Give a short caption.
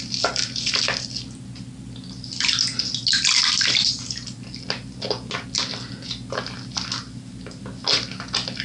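Wet squishing and squelching of hands rubbing a bar of soap into thick lather.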